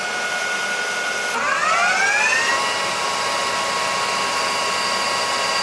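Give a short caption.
Metal lathe running with a steady whine while turning down a stainless rifle barrel's muzzle end for threading.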